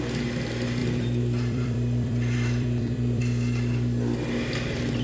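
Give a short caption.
Industrial straight-stitch sewing machine topstitching fabric. The motor hums steadily throughout, and several stretches of fast stitching come as the cloth is fed under the foot.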